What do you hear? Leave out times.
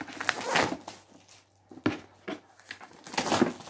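Plastic shrink-wrap being torn and peeled off a new board game box.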